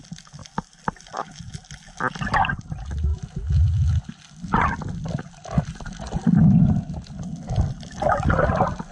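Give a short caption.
Water gurgling and bubbling in irregular bursts, heard underwater through a camera housing.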